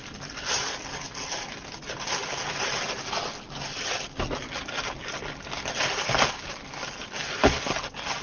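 Plastic packaging bag crinkling and rustling as it is handled and cut open with a knife, with a few sharp clicks along the way.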